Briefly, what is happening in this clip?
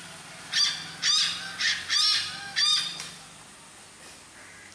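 Hornbill calling.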